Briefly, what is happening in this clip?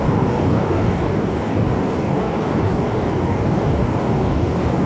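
Ocean surf breaking and washing on a beach, a steady noise with wind on the microphone.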